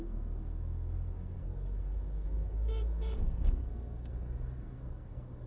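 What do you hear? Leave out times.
Low, steady engine and road rumble heard from inside a moving vehicle.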